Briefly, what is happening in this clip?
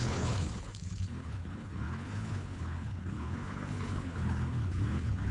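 ATV engines revving and running hard, the pitch repeatedly rising and falling.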